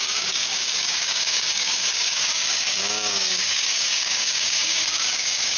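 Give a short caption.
Pressure-cooked catfish pieces sizzling steadily in a hot non-stick pan on a gas stove.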